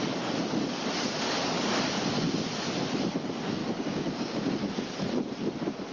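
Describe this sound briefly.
Wind buffeting the microphone over the splash and rush of water against the hull of a moving boat at sea, a steady loud rushing noise.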